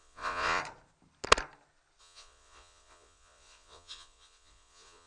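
Climbing and handling noise in a concrete bunker: a brief scuffing scrape about half a second in, then one sharp knock about one and a half seconds in, followed by scattered faint clicks.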